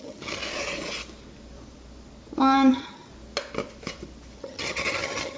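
A metal measuring cup scraping and knocking inside a canister of cocoa powder as it scoops, with two stretches of scraping and a few light clicks. About halfway through there is a short, loud pitched tone.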